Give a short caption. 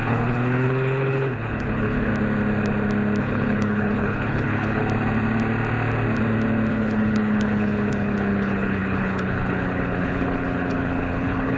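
Car engine running under way.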